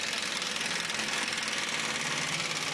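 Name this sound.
impact wrench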